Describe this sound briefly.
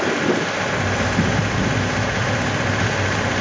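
JNR Class C58 steam locomotive running slowly on shunting moves.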